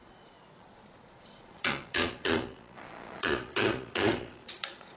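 A chisel struck with a hammer, chopping into red oak to cut a slot for a spline through a crack. Two groups of three sharp blows, then two light taps near the end.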